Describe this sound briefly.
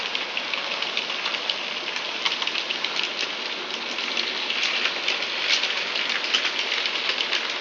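N gauge model diesel locomotive and freight cars running on sectional track: a steady, dense, fine clicking and rattling of the small wheels over the rail joints, with the faint hum of the model's motor.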